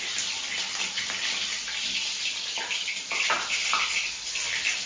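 Mustard seeds spluttering in hot oil: a steady sizzling hiss with a few sharp pops about three to four seconds in.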